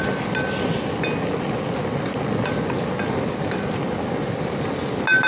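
A metal utensil clinking against a metal cooking pot: two light ringing clinks in the first second, then a loud ringing clink followed quickly by a second one about five seconds in, over a steady low hiss.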